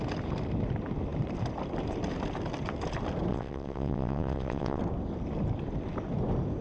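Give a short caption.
Mountain bike rolling down a dirt trail: steady wind rush over the camera microphone with tyre rumble over the ground and scattered small clicks and rattles from the bike.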